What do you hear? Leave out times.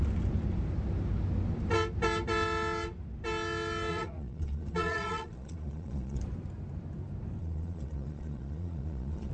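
Heard from inside the cab, a Volvo multi-axle coach's engine runs steadily.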